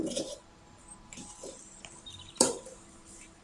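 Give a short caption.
Birds chirping over a steady low hum, with a few sharper taps among them.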